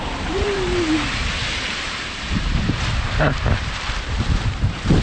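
Heavy rain with wind buffeting the camera microphone, a steady hiss over a low rumble. A brief voice-like sound comes about half a second in, and a few low thumps follow near the end.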